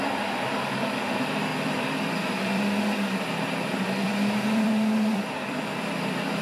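High-speed blender motor running steadily as it grinds soaked rice and water into a smooth rice paste, its hum wavering and stepping down a little about five seconds in.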